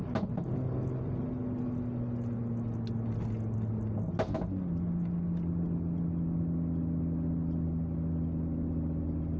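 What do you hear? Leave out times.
Ford Focus ST 225 Mk2's tuned turbocharged five-cylinder engine, heard from inside the cabin while driving. It cruises steadily.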